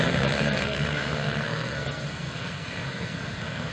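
A pack of motocross bikes running hard together, many engines blending into one drone that gradually fades as they pull away.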